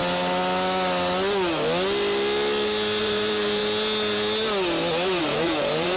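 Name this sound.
chainsaw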